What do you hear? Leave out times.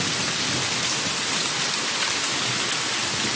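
Steady rain falling, an even hiss.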